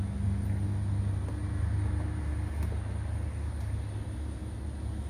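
Steady low hum of a running engine, with a few faint ticks over it.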